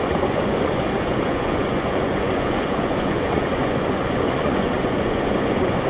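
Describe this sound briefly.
Mountain stream rushing steadily over boulders and a small cascade.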